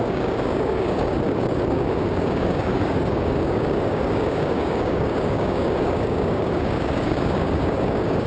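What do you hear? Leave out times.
Steady rush of wind over the microphone of a sport bike travelling at highway speed, drowning out the engine.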